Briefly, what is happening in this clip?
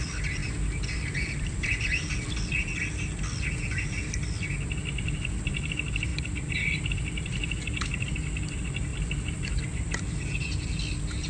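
Outdoor ambience of birds chirping and a steady high-pitched insect drone over a low background rumble.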